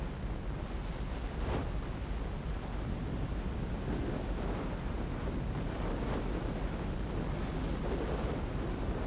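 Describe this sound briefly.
Freefall wind rushing over a skydiver's camera microphone: a loud, steady buffeting rush.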